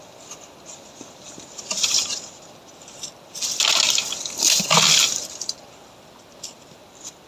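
A snow leopard feeding on a kill among dry twigs and leaf litter: faint scattered rustles, then a louder run of tearing and crackling about three and a half to four and a half seconds in as it pulls at the carcass.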